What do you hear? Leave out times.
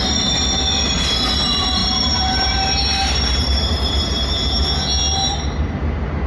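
London Underground S8-stock Metropolitan line train running into the platform and braking to a stop, with a steady low noise of wheels and motors.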